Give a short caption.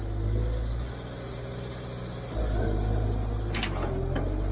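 New Holland skid steer's diesel engine working under load while towing, its revs rising and falling.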